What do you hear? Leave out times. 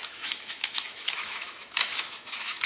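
Baking parchment rustling and crinkling in repeated bursts as a loaf of raw dough on it is lifted and lowered into a pot, and the paper is pressed against the pot's sides.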